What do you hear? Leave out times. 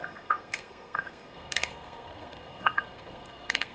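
Pomegranate arils being picked out by hand and dropped into a glass bowl: about a dozen small, irregular ticks and clicks, some ringing briefly.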